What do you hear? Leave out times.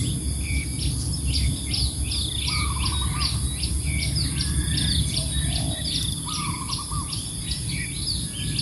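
Rural outdoor ambience.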